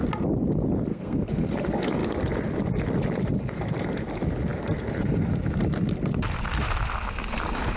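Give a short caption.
Wind buffeting the camera microphone on a fast mountain bike descent, with the tyres crunching over loose rock and gravel and the bike rattling and knocking over the bumps in many short clicks.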